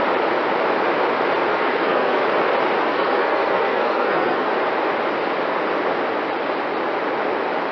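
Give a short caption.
Twin 80 mm electric ducted fans of a Freewing MiG-29 RC jet spooling up to takeoff power.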